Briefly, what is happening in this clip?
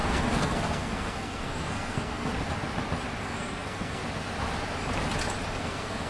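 Volvo B7RLE bus heard from inside the passenger saloon while on the move: the diesel engine and automatic gearbox pulling through changing revs, with road noise and scattered interior rattles and clicks.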